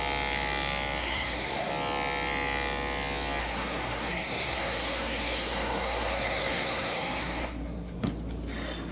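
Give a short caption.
Cordless dog clipper fitted with a #4 blade running with a steady buzz as it is drawn up the back of a Westie's tail.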